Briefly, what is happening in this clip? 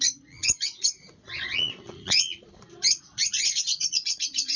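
A flock of caged peach-faced lovebirds chattering: dense, rapid high chirps almost without a break, with a few brief lulls.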